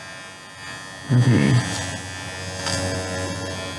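Electric pet hair clippers running with a steady hum while trimming a Shih Tzu's long facial hair, louder from about two seconds in.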